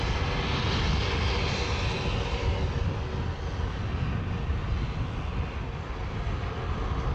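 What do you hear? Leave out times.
Twin Garrett TPE331 turboprops of a Fairchild Swearingen Metroliner running on the runway, steady and loud.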